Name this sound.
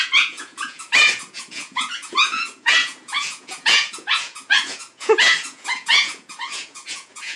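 dog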